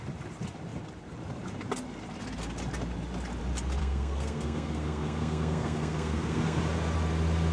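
Boat engine running with a low hum that comes in about two and a half seconds in and grows steadily louder, stepping up in pitch about halfway through.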